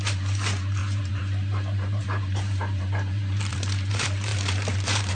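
A dog panting while wrapping paper rustles and tears as the dogs work at a present, over a steady low hum.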